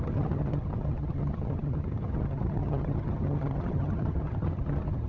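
Wind buffeting the microphone in a loud, steady, low rush while travelling along a road, with vehicle road noise beneath it.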